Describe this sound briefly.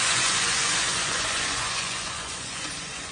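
Water poured into a kadai of hot oil and fried spices.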